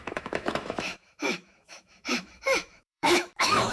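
A performer's voice panting and gasping for breath, out of breath after running: a quick run of short pants, then a few separate gasps, and the loudest heavy breath near the end.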